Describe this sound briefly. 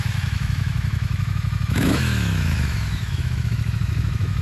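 2019 Triumph Speed Twin's 1200 cc parallel-twin engine running just after being started.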